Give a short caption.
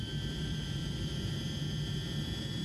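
Cabin noise of a Tupolev Tu-154M on approach, heard beside its rear-mounted Soloviev D-30KU-154 turbofans: a steady low drone with a high whine on top.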